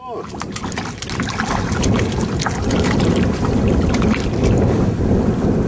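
Wind buffeting the microphone over small waves lapping at a lake bank, a steady rough rushing.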